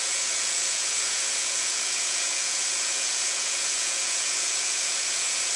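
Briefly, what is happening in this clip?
Hyper Tough 12-volt brushed cordless impact driver hammering steadily and rapidly as it tightens a bolt against hydraulic rams, under load with the pressure building.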